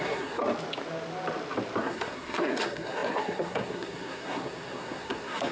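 Plastic clicks and light knocks of CISS ink cartridges and their tubing being handled and set into an Epson inkjet printer's print-head carriage, with a few sharp clicks, the loudest a little under two and a half seconds in.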